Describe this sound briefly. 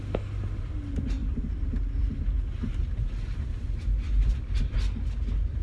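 Low, steady rumble of a Range Rover driving along, heard from inside the cabin.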